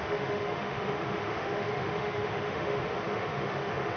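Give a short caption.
A steady machine hum with a few held tones under a hiss, unchanging throughout: the background noise of the kitchen, like a running fan or appliance.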